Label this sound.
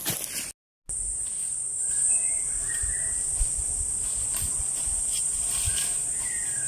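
insects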